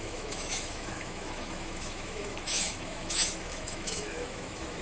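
Cooked elbow macaroni being tipped from a metal mesh strainer into a steel pan, pushed along with a perforated metal ladle: about four short scraping, rustling bursts of metal against metal and pasta sliding into the pan.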